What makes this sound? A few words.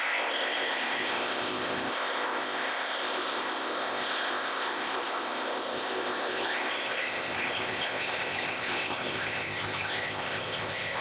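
drilling rig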